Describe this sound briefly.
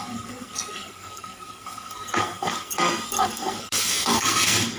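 Metal spoon stirring and scraping mushroom pepper fry around a non-stick kadai, the masala sizzling.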